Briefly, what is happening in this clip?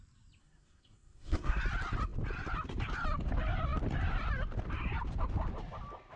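A chicken squawking loudly in alarm while it is grabbed by hand.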